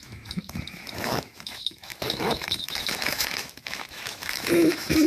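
Zipper on a faux-leather mini backpack being pulled open, then crinkling of the packing paper stuffed inside as hands dig into it. A short wavering hum sounds near the end.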